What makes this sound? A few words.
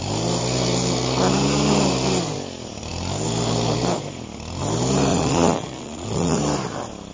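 string trimmer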